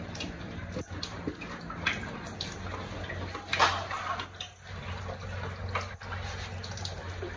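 Water dripping faintly in a small tiled room: scattered drips and light ticks, one louder about three and a half seconds in, over a low steady hum.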